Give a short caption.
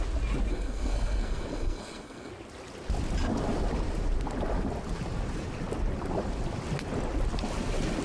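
Wind buffeting the microphone.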